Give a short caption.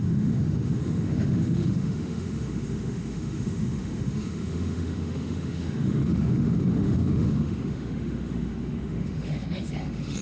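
Road and engine noise heard inside a moving taxi's cabin.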